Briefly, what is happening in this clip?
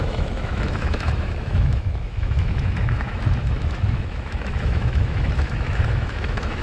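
Wind buffeting the camera microphone in a heavy low rumble, over the crunch of mountain-bike tyres rolling on a loose gravel track, with scattered small clicks and rattles from the bike.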